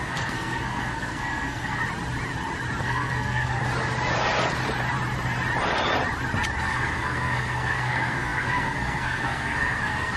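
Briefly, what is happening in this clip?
A large, distant flock of wild geese calling: hundreds of overlapping honks blended into one steady, continuous clamour.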